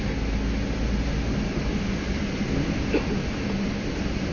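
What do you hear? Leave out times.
Steady engine and road noise heard inside a moving bus, with a low hum running under it.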